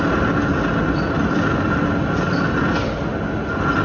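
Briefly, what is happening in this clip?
Old Webster & Bennett vertical turret lathe machining a large steel pulley blank.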